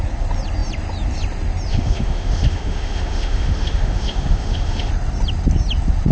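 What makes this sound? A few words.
bird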